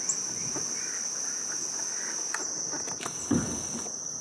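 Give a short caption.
Outdoor ambience of bird calls over a steady high-pitched drone.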